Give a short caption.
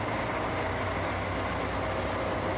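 JR Shikoku diesel railcar pulling away from the station.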